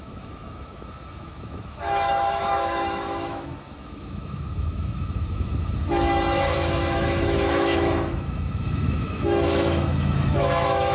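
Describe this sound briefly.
Florida East Coast Railway GE ES44C4 diesel locomotive's air horn sounding the grade-crossing signal: two long blasts, a short one and a final long one. Under it the locomotive's low engine rumble grows as it comes close and passes.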